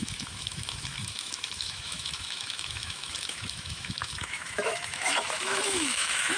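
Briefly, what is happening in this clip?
Boiled potato pieces frying in oil in a steel kadhai, sizzling, while a steel spatula stirs and scrapes them, with repeated sharp clinks of the spatula against the pan.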